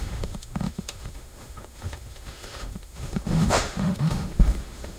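Wiring harness and corrugated plastic wire loom being handled and pushed up behind a dashboard: rustling and scraping of wires and plastic with light clicks and knocks, and one louder rustle a little past the middle.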